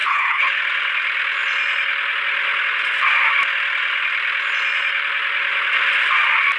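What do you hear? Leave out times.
A tractor engine running steadily.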